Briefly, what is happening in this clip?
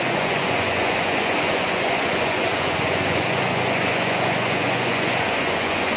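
River water rushing over rocks and small rapids, a steady, even wash of noise.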